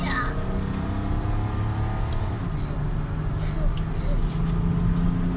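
Car engine heard from inside the cabin while driving, its note climbing under acceleration, dipping about two and a half seconds in, then holding steadier. A voice is heard briefly near the start.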